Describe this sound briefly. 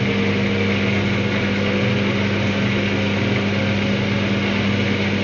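Daewoo DWD-FT1013 front-loading washing machine running in its service test mode with the door open, the motor turning the empty drum at a steady speed. It makes an even, unchanging hum with a steady low tone.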